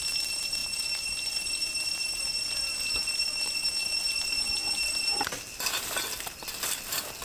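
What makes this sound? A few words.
insects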